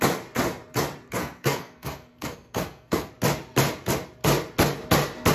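Metal meat mallet pounding chicken tenderloins flat through plastic wrap on a steel worktable: a steady run of sharp strikes, about three a second.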